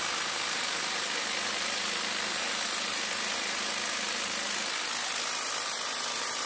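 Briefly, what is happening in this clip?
Ryota electric jigsaw, modified with a long straight cloth-cutting knife blade, running steadily as the reciprocating blade cuts down through a thick block of foam.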